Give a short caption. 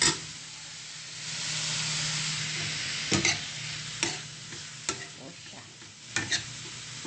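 Sliced white onion rings sizzling as they sauté in a metal pan, with a metal spoon clinking and scraping against the pan as they are stirred.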